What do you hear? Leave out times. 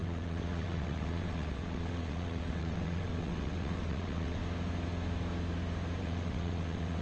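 Cessna 150's four-cylinder Continental O-200 engine and propeller running steadily in cruise flight, heard from inside the small cabin as a loud, even drone with a deep hum.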